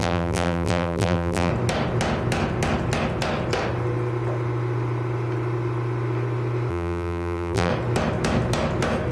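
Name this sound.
power hammer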